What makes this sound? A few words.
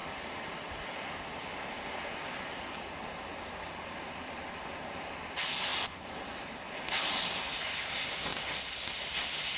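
hammer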